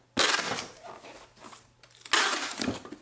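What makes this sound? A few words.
packing tape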